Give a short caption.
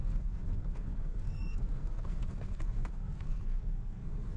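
Pickup truck cab while driving: steady low engine and road rumble with scattered rattles and knocks from the cab.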